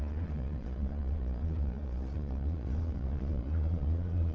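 Mercedes-Benz OH 1626 bus running on the road, heard from inside the cabin: a steady low engine and road rumble. Near the end come two brief pitched sounds.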